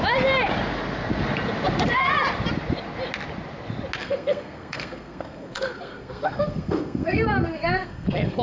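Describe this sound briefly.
Children calling and shouting.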